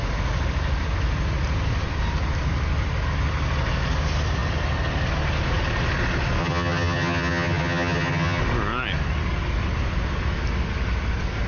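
Cummins ISX diesel engine of a 2008 Kenworth W900L semi running steadily at low revs, a constant low drone heard from inside the cab as the truck creeps up to the fuel pump.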